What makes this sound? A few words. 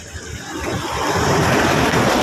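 vehicle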